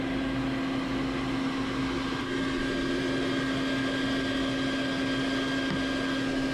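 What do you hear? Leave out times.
Bee vacuum motor running with a steady hum while it draws up honeybees from exposed comb.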